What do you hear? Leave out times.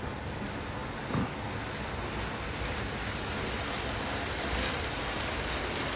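Hornby Live Steam model locomotive Papyrus hauling a long rake of coaches around the track: a steady rushing hiss and rumble of steam and rolling wheels, growing a little louder as the train comes closer.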